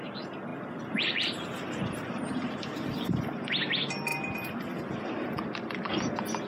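Small birds chirping a few short, quick phrases over a faint rustle. A single sharp knock about three seconds in is the loudest sound, and a run of light clicks follows near the end.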